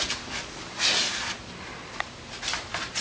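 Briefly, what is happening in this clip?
Handling noise from a paper bag and a cardboard box as a person kneels and crawls into the box on carpet: scattered rustling.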